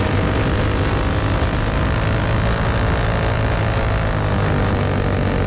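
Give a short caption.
Champ buggy's race engine running hard under the onboard camera through a dirt-track race.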